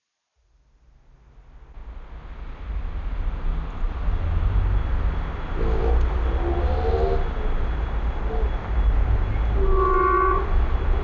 Train arriving at Khotkovo station around 18.30 10 Oct 2021